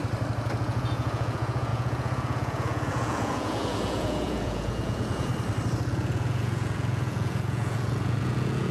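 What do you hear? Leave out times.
Motorcycle engine running steadily as it is ridden along a road, heard from the rider's seat, its note shifting with speed.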